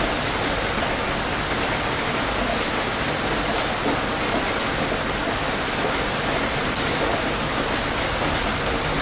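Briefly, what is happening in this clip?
Heavy rain falling steadily.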